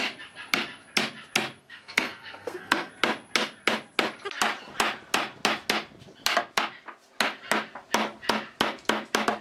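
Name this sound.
hammer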